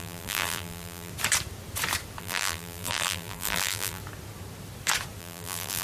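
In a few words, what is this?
plastic wrap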